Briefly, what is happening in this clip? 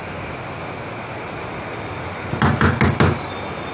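Knuckles knocking on a wooden door.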